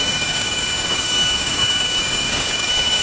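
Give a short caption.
Vacuum cleaner running with a Flowbee clipper head on its hose: a steady motor whine over hiss.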